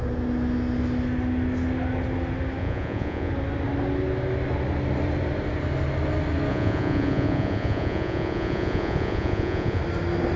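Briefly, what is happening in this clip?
Sotetsu new 7000 series EMU running, heard from inside the car above its VVVF inverter: motor and inverter whine over a rumble of wheels on rail.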